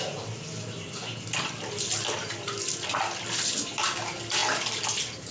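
Water splashing on a baby being bathed: a run of irregular splashes and pours that starts about one and a half seconds in.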